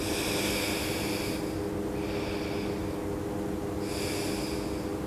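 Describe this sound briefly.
Slow, steady breathing held through a yoga stretch.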